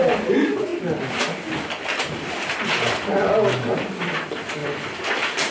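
A man's voice speaking, with short pauses between phrases.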